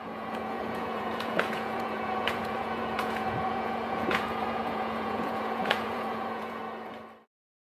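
Electric winch on a Jeep Gladiator's front bumper running steadily as it drags a fallen log off the trail: a constant motor hum with a few sharp clicks. The sound cuts off suddenly near the end.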